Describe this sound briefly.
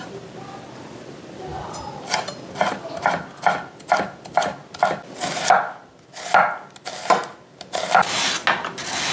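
Vegetables being sliced on a wooden board: a few scattered knife taps while a bell pepper is cut into strips.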